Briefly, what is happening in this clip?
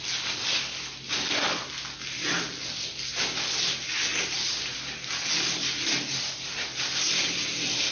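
Paper masking tape being pulled off its roll in short, irregular rasps as it is wound around a plastic bag, with the bag crinkling. Faint throughout.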